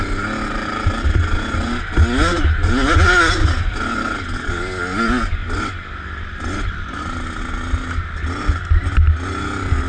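Dirt bike engine on a motocross track, revving up and dropping back again and again as the rider shifts through the gears, heard from a helmet camera with rushing wind noise and occasional thumps over the rough ground.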